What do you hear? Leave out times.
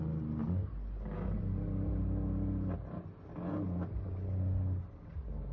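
International 9200's Cummins M11 inline-six diesel pulling the truck along, heard from inside the cab.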